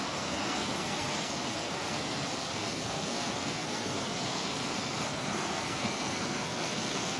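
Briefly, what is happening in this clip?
The Bregalnica river in flood after heavy rain, its swollen water rushing past as a steady, even noise.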